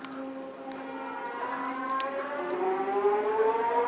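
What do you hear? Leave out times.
Mark I SkyTrain pulling away under its linear-induction-motor propulsion, a whine of several tones rising steadily in pitch and growing louder as the train gathers speed, over a steady lower hum.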